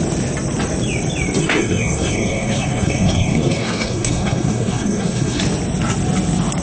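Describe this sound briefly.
Small wet clicks and smacks of puppies licking and mouthing a hand, over a steady high insect buzz.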